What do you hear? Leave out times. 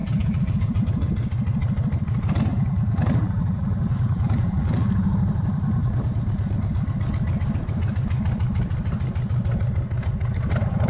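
Chopper motorcycle engine running steadily at road speed, heard from the saddle.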